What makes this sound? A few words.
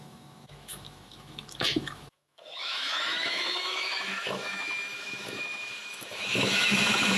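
hand mixer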